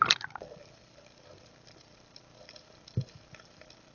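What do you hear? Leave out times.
Underwater sound through a diver's camera housing: a steady faint hum with scattered clicks and knocks.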